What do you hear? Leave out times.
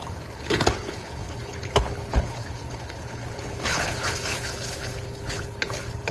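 Beef slices in a thick soy-based sauce bubbling and sizzling in a nonstick pan, with many small pops throughout, while a wooden spatula stirs and scrapes through it.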